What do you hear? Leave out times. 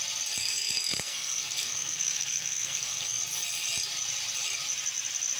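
Handheld angle grinder running steadily with its disc grinding off excess metal at a motorcycle wheel's hub, a constant high whine with a rasp of disc on metal.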